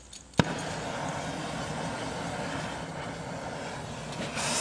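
Oxy-acetylene cutting torch being lit: a few light clicks, then a sharp pop as the acetylene catches, followed by a steady hissing flame. Near the end the hiss gets louder and brighter as the oxygen is turned up.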